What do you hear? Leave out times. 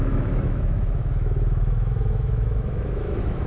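Motorcycle ridden on the road, the KTM Duke 690's single-cylinder engine running under a heavy, steady low rumble of wind on the helmet microphone.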